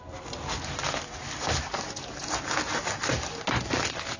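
Plastic packaging bags crinkling and rustling as they are handled and pulled open by hand, with a few sharp, irregular crackles.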